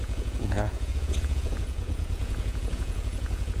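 Kawasaki Ninja 300's parallel-twin engine running at low revs, a steady low pulsing, as the bike rolls slowly over a rough gravel track.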